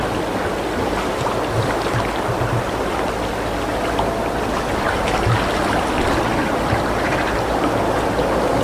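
River ice drift in spring: broken ice floes and slush carried on the current, a steady rushing hiss of water and ice with many small scattered clicks and crackles.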